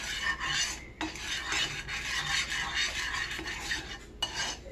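Slotted spatula stirring wet, undissolved sugar in a small frying pan, the grains scraping gritty across the pan bottom in repeated strokes, with brief pauses about a second in and near the end.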